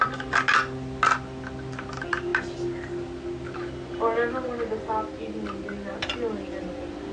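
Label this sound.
Lego bricks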